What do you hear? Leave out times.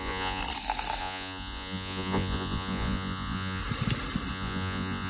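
Liquid bubbling steadily, a continuous crackling hiss.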